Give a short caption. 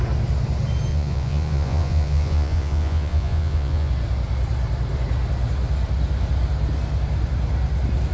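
Seadog tour speedboat's engines running with a steady low rumble as it pulls away from the dock, its propulsion churning the water at the stern.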